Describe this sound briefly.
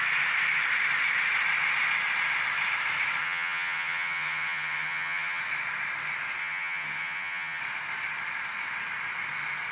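N-scale model train running on the layout: a steady whine from the Union Pacific diesel locomotives' motors, with the rattle of wheels on the rails.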